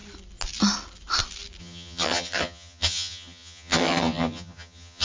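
A few scattered light knocks and clicks with brief rustling in a small room, irregularly spaced, the longest rustle about four seconds in.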